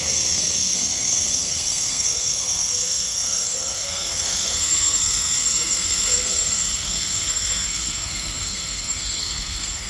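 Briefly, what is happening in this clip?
Trenitalia ETR521 'Rock' double-deck electric regional train pulling out of the station: a steady high hiss and hum of its traction equipment and wheels on the rails, fading as it moves away.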